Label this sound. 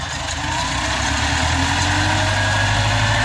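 engine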